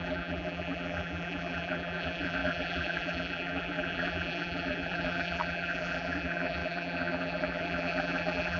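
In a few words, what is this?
diesel locomotive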